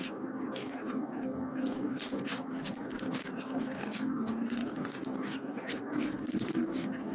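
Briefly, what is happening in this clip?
Hands kneading and squeezing a fluffy white slime mixed with small coloured bits, giving a steady stream of crackling clicks and small pops.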